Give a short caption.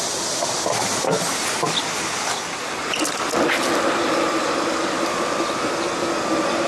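Longboard wheels rolling over stone paving slabs, with sharp clacks as they cross the joints between the slabs.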